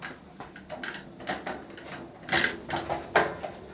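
An embroidery machine on its wheeled metal stand being pushed across a concrete floor: irregular rattling and knocking, with a few louder clunks in the second half.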